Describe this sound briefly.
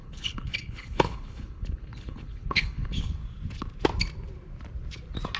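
Tennis balls struck by rackets and bouncing on a hard court during a practice rally.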